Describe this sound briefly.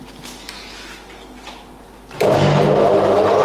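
A few knocks and clunks of timber being handled.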